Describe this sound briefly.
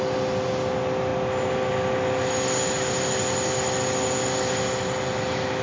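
Steady industrial plant noise: a mechanical drone with a constant low two-tone hum. A thin high-pitched whistle from air compressors comes and goes several times, along with a hiss that swells and fades.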